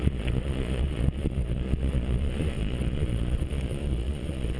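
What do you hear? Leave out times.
Wind buffeting a GoPro's microphone over the rumble of mountain bike tyres rolling along a dirt singletrack, with a few sharp clicks and knocks from the bike over bumps.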